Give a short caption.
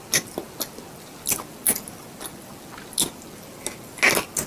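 Crunchy eating of baked clay pot pieces coated in white khadi chalk: about a dozen sharp cracks as pieces are bitten and snapped, scattered irregularly, with quieter chewing between them.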